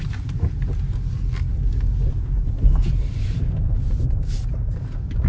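Low, steady rumble of a Toyota Tundra pickup heard from inside the cab as it rolls slowly along a dirt forest track, with scattered small clicks and rattles.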